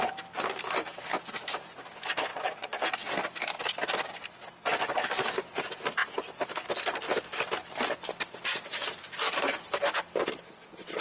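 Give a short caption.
Hands working parts onto a scooter frame.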